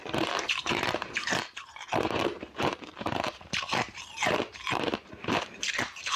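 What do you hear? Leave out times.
Hard clear ice being bitten and chewed close to a lapel microphone: a dense run of sharp, crackling crunches with a few short pauses.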